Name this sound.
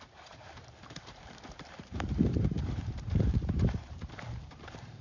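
horse hooves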